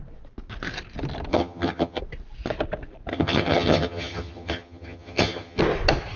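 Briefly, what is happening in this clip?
Plastic interior trim piece of a Jeep being fitted and pressed back into its retaining clips: a string of irregular clicks, knocks and thunks, some much sharper and louder than others.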